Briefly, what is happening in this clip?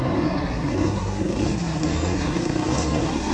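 Dirt bike engine heard up close from the bike being ridden, its pitch rising and falling as the throttle is opened and eased over a wooded trail.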